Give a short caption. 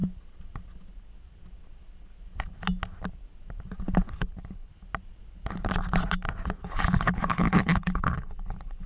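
Pembroke Welsh corgi puppy tussling with a plush hand puppet on a wooden floor.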